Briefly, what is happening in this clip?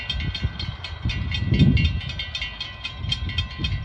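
Railroad grade-crossing warning bells ringing in a fast, even stream of strikes as the crossing gates lower, signalling an approaching train.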